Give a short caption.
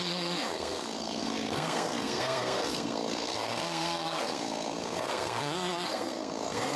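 Stihl two-stroke chainsaw cutting into a birch log, its engine revving up and easing off again and again as the chain bites into the wood.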